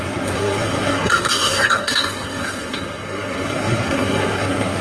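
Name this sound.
spoon and pan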